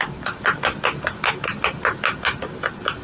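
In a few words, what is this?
pop-it toy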